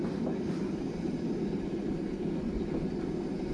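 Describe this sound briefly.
Steady roar of the gas burner under a large iron sheet griddle, with a few faint soft handling sounds as thin dough is laid out on it.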